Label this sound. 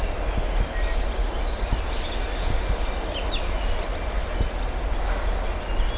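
diesel locomotive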